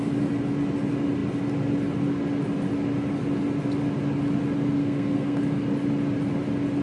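Air fryer's fan running with a steady hum: one constant tone over an even rush of air, while a batch of green beans cooks.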